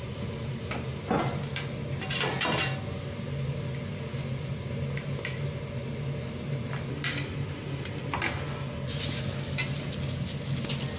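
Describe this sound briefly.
Vegetables sizzling in oil on a hot teppanyaki steel griddle, over a steady low hum, with scattered sharp clicks.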